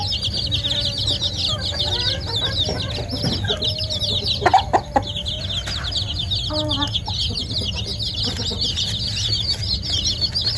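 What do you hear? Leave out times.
A flock of week-old chicks peeping constantly in a high, busy chorus.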